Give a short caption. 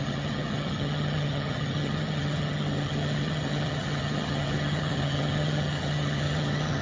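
Yanmar EF494 tractor's diesel engine running under load while tilling a flooded rice paddy, growing steadily louder as it approaches.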